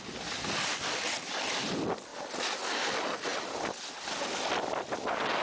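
Loud wind rushing over the microphone while skiing downhill, mixed with the hiss of skis sliding over tracked snow. The rush rises and falls unevenly, with brief dips about one and a half and three and a half seconds in.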